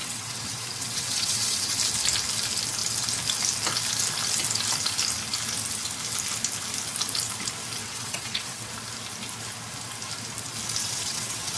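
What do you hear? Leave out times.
Oil sizzling as batter-coated enoki mushroom clusters deep-fry in a pan.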